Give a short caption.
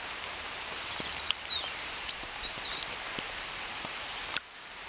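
Steady rain falling, an even hiss.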